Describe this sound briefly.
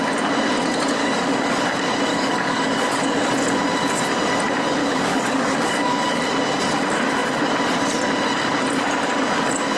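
Lumber planer infeed system running 1x4 southern yellow pine: a chain transfer deck and two pineapple feed rolls carry the boards in. It makes a steady mechanical rattle with scattered clicks over a constant whine.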